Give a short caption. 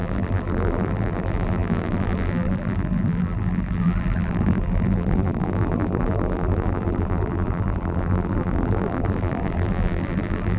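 Wind rushing over a camera microphone mounted on a hang glider's wing in flight: a loud, steady rush, strongest in the low range.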